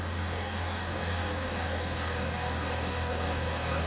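Kioti CK2610 compact tractor's three-cylinder diesel engine running at full throttle on its stock fuel-screw setting, lugging under load on a steep uphill as its revs sag.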